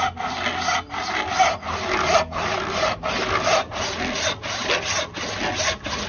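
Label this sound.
hand saw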